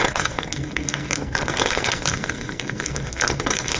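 Snack wrapper crinkling in irregular crackles as hands handle it and open it.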